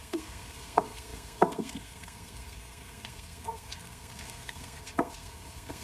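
Water dripping and splashing in a few separate drops, the loudest about one and a half seconds in, over a low steady background.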